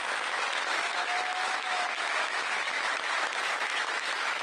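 Audience in a packed hall applauding, a dense steady clapping, with a brief thin high tone about a second in.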